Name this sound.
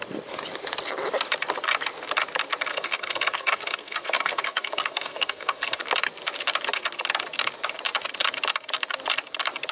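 metal hardware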